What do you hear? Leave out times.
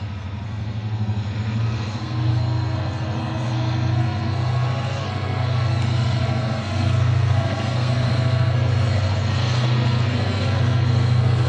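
FGC class 254 diesel locomotive (No. 254.03) running along the line at a distance. Its engine makes a steady low drone over general rail noise.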